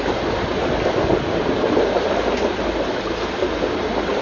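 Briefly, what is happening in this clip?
Steady wash of water against a boat's hull at sea, with a few faint clicks and no clear tone.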